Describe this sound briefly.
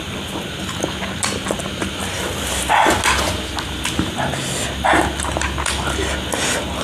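A person eating spicy instant noodles with chopsticks, picked up close by a lapel microphone.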